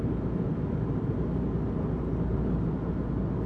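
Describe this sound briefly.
Steady road and engine noise of a car driving, heard from inside the cabin.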